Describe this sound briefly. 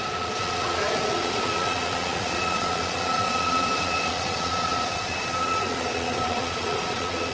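Steady background hum of a workshop, a mechanical drone with a thin high-pitched whine running over it; the hiss shifts abruptly a few times.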